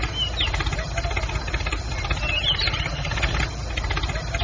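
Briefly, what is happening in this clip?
Diesel tractor engine running steadily with a fast knocking beat, with short bird chirps coming and going above it.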